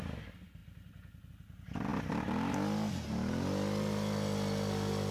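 BRP 800 ATV's Rotax V-twin revving hard while stuck nose-down in a mud hole: a short rev, a lower idle, then the engine climbs, dips and is held at high revs for a couple of seconds before dropping back near the end.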